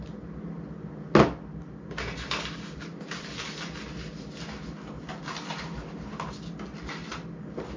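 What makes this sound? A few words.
packaging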